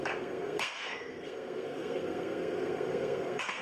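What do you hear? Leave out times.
A hammer tapping a center punch into steel channel iron: a dozen or so separate sharp metallic strikes at an uneven pace, deepening the punch marks for drilling.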